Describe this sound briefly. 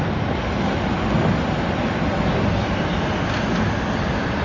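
Tsukuba Express electric train running through a tunnel, heard from inside the leading car: a steady rumble of the train at speed.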